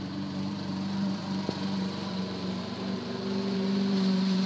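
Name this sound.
lawn mower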